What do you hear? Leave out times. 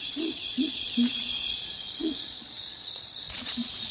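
Western lowland gorilla giving a series of low hoots, an adult calling to a young one.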